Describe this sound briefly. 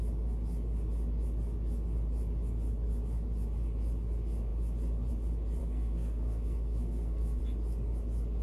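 Soft scratching of a paintbrush stroking paint onto the bare wood of a small birdhouse, over a steady low hum.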